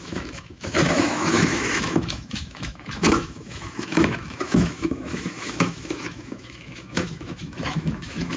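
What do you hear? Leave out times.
Cardboard shipping box being opened by hand: packing tape cut and torn away, with rubbing, scraping and knocks as the box is shifted and turned on a wooden tray table.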